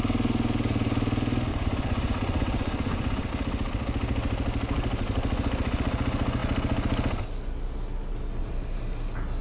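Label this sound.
motorcycle engine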